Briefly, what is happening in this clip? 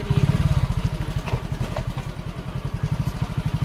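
Motorcycle engine running with a steady low, rapid putter while the bike rolls along slowly, heard from the rider's seat.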